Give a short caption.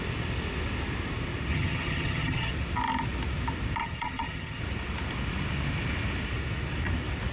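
Scattered clicks, rattles and creaks of harness hardware and gear inside the cockpit of a parked midget race car as the belted-in driver moves about, with the engine not running.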